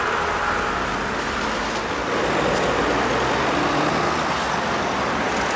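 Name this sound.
road traffic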